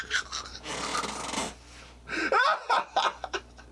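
A man laughing hard in bursts: a breathy, unvoiced stretch about a second in, then louder pitched bursts of laughter past the middle.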